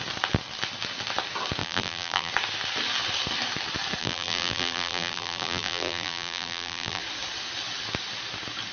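Ground pork sizzling as it fries in a hot wok, with a steady loud hiss. A spatula clicks and scrapes against the pan as the meat is stirred and broken up, most often in the first few seconds.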